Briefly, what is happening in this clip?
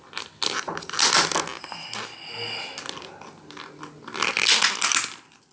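Clear plastic lid being pried and peeled off a takeaway meal tray: thin plastic crinkling and crackling.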